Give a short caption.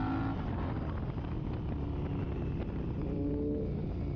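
Royal Enfield Interceptor 650's parallel-twin engine through an AEW 2-into-1 aftermarket exhaust, pulling hard through the gears under a deep rumble. The pitch climbs, drops at each upshift and climbs again, several times over.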